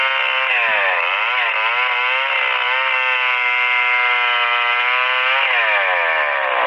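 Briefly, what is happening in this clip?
STIHL 070 two-stroke chainsaw rip-cutting a Merbau log along the grain, its engine speed sagging under load and picking back up again and again as the bar is worked forward and back through the cut.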